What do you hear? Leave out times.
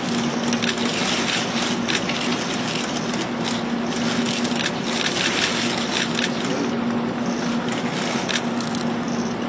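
Camera shutters clicking in repeated rapid bursts over a steady background hiss with a low hum.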